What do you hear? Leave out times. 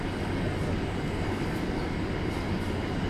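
Steady low hum inside a Toei 5300 series commuter car standing at a platform.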